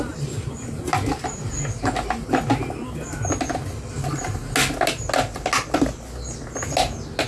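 Hard plastic clicking and knocking as the rear motor cover of a Mallory desk fan is pushed and snapped into place over the motor, with a few light clicks at first and a cluster of sharper ones in the second half.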